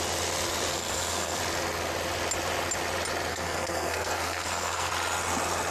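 Car engine running steadily while a tool is struck into its spin-on oil filter, giving a quick series of sharp metallic taps about two seconds in; after that a hiss rises as pressurised oil sprays out of the hole.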